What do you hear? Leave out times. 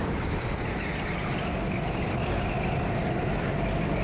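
A 6.5 hp go-kart engine running hard at racing speed, heard from on board. Its pitch rises and falls gently as the throttle is worked through the corners, over a steady rumble.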